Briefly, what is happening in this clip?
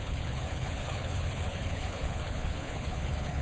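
Cotton module truck's engine running under a heavy wash of wind noise.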